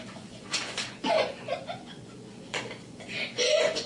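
People laughing and giggling in short bursts, with the loudest burst of laughter near the end.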